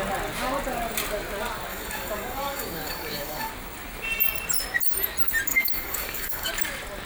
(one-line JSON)
{"title": "Jian road, Shanghai - in the Street", "date": "2013-11-26 17:38:00", "description": "Walking the streets in the small community, Pedestrians, Traffic Sound, Binaural recording, Zoom H6+ Soundman OKM II ( SoundMap20131126- 30)", "latitude": "31.22", "longitude": "121.48", "altitude": "9", "timezone": "Asia/Shanghai"}